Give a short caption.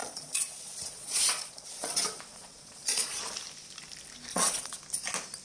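A steel spoon scraping and clinking against a steel pan as chicken curry is stirred, in short irregular strokes, with a faint sizzle in between.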